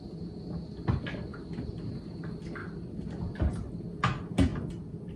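A spoon knocking and scraping against the stainless steel inner pot of an Instant Pot while stirring, a few separate clinks with the loudest two near the end.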